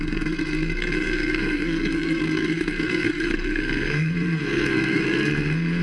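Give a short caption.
Enduro dirt bike engine running while riding along a trail.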